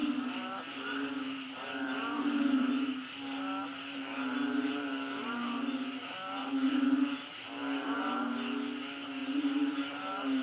Ban Na Tin (Krabi Province) - Toads and Frogs singing during the night
During the night in the small village of Ban Na Tin (Krabi Province), after the rain, toads and frogs are happy and singing.
Recorded by an ORTF Setup Schoeps CCM4x2 in a Cinela Windscreen
Recorder Sound Devices 633
GPS: 8.0651833, 98.8099667
Sound Ref: TH-181015T03
อ.เมือง Krabi, Thailand